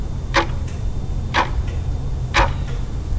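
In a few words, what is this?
clock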